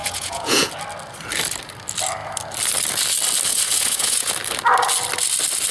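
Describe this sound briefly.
Plastic airsoft BBs rattling out of a magazine as it is shaken inside a plastic zip-lock bag, with the bag crinkling.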